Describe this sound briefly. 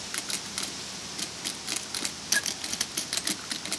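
Hens pecking at the nipple drinkers of a hanging bucket waterer: irregular sharp clicks and taps as their beaks strike the valves.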